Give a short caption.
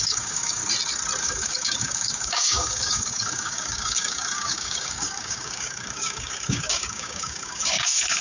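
Tractor engine running with a steady high hiss, broken several times by short, loud bursts of noise.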